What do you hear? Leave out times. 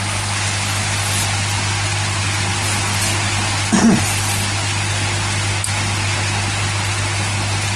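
Aquarium-style air pump humming steadily while air bubbles up through the filter media in the DIY koi pond filter chambers, a continuous hiss of bubbling water over the pump's low hum; the airlines are working.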